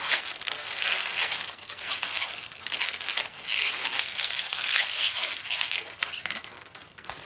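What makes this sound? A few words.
balloons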